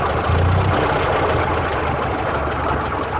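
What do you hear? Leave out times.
Small battery-powered DC motor of a homemade matchbox toy truck running as it drives, its small wheels rolling on concrete.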